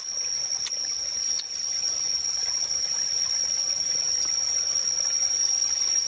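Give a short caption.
Forest stream trickling, with a steady high-pitched whine running over it and a few faint clicks.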